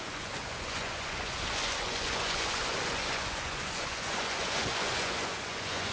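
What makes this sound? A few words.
wind and water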